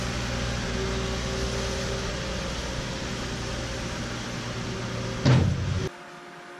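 Skid steer loader's engine running steadily while its bucket dumps sawdust bedding, surging louder about five and a half seconds in, then giving way abruptly to a low steady hum.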